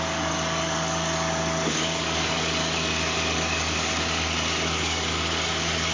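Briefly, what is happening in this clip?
John Deere 1023E compact tractor's three-cylinder diesel engine running steadily.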